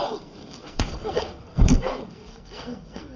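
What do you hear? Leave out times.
Two women fighting.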